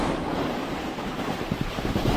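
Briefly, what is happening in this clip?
Wind buffeting the camera microphone while moving downhill on a ski slope, over a steady hiss and scrape of snow sliding past.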